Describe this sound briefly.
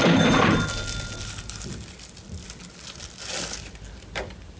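Plastic bags crinkling and a plastic food-storage container being handled as tofu is unpacked into it, with scattered small clicks and knocks.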